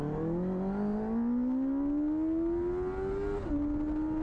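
Benelli 600i inline-four motorcycle engine accelerating hard, its note climbing steadily through one gear. About three and a half seconds in, the pitch drops as the rider shifts up, and the engine then holds a steady note.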